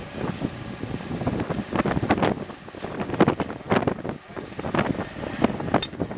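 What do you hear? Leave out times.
Strong gusty wind buffeting the microphone.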